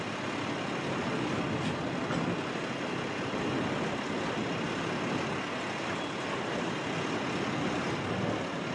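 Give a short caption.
Double-stack intermodal well cars of a BNSF freight train rolling past, with the loud, steady noise of steel wheels on the rails and the cars rattling.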